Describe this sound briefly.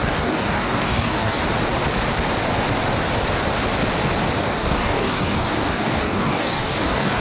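Steady rushing wind on the roof-mounted camera of a truck driving at highway speed in the rain, blended with hiss from its tyres on the wet road.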